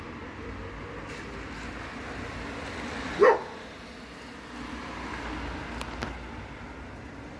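A dog barks once, a single short bark about three and a half seconds in, over a steady low rumble.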